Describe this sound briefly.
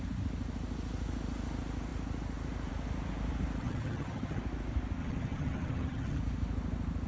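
Surf and wind on the microphone.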